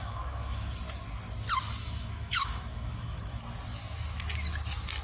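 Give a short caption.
High-pitched animal calls.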